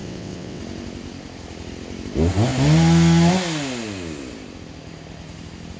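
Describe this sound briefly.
Chainsaw starting, idling with one brief rev.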